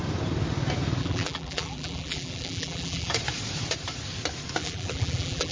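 Metal spatula stir-frying in a steel wok: sharp clinks and scrapes of metal on the pan come at irregular intervals, roughly once or twice a second from about one and a half seconds in. Underneath are a low sizzle and a steady low rumble.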